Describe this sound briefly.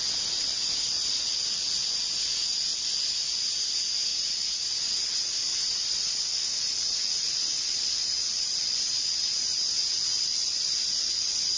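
Pressure cooker whistling.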